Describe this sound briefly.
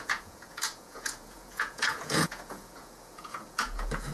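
Irregular clicks and clacks of a screwdriver working the screws of a laser printer fuser assembly and of its plastic casing being handled.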